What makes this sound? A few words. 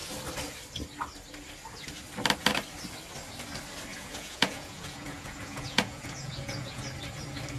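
water hose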